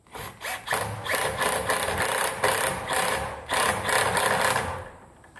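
Small Bosch 10-volt cordless impact driver driving a small latch screw into a door edge. After a short blip it runs for about four seconds as a rapid rattle of hammer impacts, with one brief pause, and stops a little before the end.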